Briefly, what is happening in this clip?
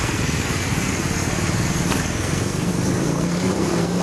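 Riding a motorcycle through city traffic: steady engine and road noise from the bike and the traffic around it, with the engine pitch rising and falling.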